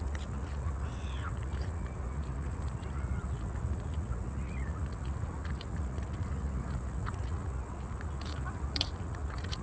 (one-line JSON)
{"title": "Tempelhofer Feld, Berlin - bird sanctuary, crickets", "date": "2012-07-08 20:35:00", "description": "crickets in the meadows, beetween the two runways, the area has been a bird sanctuary for a while, even when the airport was in operation. nowadays, people seem to respect it.\n(SD702 DPA4060)", "latitude": "52.47", "longitude": "13.41", "altitude": "43", "timezone": "Europe/Berlin"}